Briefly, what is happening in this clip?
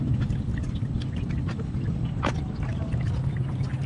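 Water sloshing and splashing in a plastic basin as a whole fish is rubbed and scrubbed by hand.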